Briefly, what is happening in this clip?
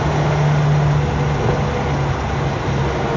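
A motor vehicle's engine running with a steady low hum.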